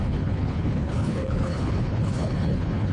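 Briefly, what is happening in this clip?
Long freight train of high-sided box wagons rolling steadily past: a loud, continuous rumble of wheels on rail. Short high wheel squeals come and go throughout, with light clicks over the rail joints.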